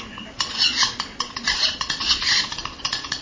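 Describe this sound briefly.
A spoon stirs and scrapes hand-rearing formula in a small glass cup, clinking against the glass again and again. Young lovebirds squawk and chirp.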